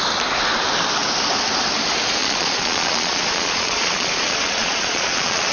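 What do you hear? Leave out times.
Shallow wadi water running steadily over the concrete bed and stones under a road bridge.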